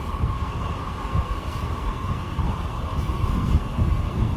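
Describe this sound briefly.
Steady city background noise: a low rumble that rises and falls, with a steady mid-pitched hum over it.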